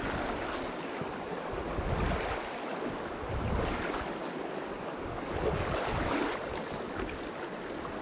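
Fast, shallow river water rushing over a rocky bed close to the microphone, with several gusts of wind buffeting the microphone.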